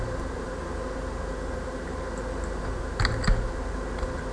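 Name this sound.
computer mouse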